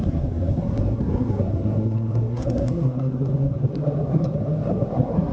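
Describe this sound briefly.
Renault Sandero on the move: steady road and tyre noise with a droning hum, which the owner puts down to a worn wheel hub bearing.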